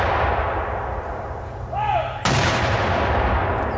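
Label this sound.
cannon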